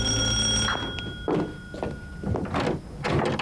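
A bell-like ringing tone that fades out, then a series of sharp clicks and knocks of a house door being unlatched and opened.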